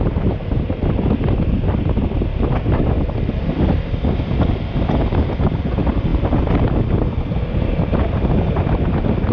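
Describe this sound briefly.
Steady wind buffeting the microphone of a camera riding on a moving motorcycle, a loud rushing noise heaviest in the low end.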